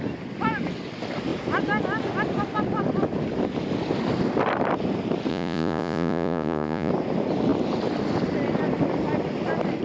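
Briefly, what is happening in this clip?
Small sea waves lapping and splashing, with wind rumbling on the microphone and faint distant voices now and then.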